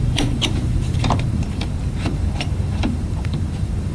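A few light metal clicks from an open-end wrench working the compression nut on a refrigerator water inlet valve, the sharpest about half a second in, followed by fainter scattered ticks.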